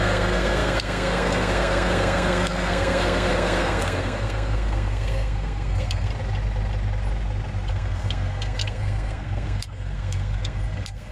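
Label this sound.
diesel engine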